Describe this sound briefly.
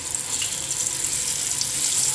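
Chana dal dhoka pieces shallow-frying in hot oil in a nonstick pan: a steady sizzle with fine crackles of spattering oil.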